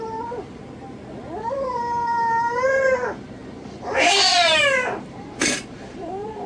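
A domestic cat meowing and yowling while held down for treatment: a short call, a longer call that rises then holds, a loud wail that falls in pitch about three and a half seconds in, and a fainter call near the end. A single sharp click sounds just before the last call.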